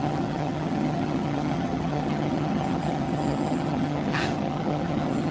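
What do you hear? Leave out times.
Soviet M62 diesel locomotive, with its two-stroke V12 diesel engine running, hauling freight wagons slowly past at close range, with a steady high whine over the engine. It gets louder as the locomotive comes alongside, and there are a few sharp clicks from the wheels on the track.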